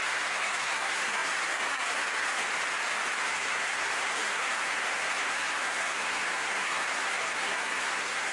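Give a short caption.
Large theatre audience applauding, loud and steady.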